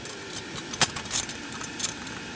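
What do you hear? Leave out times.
Hand aviation snips cutting thin aluminium sheet in several runs of quick strokes, each stroke giving a short scrape that falls in pitch, with sharp clicks of the snips and sheet being handled between runs.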